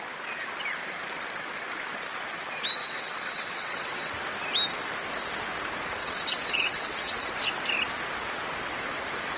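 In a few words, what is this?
river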